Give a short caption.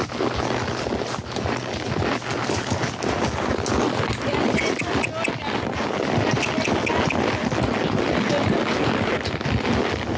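Horses walking along a dirt trail covered in dry fallen leaves: a steady, uneven patter of hoofbeats and leaf crunching.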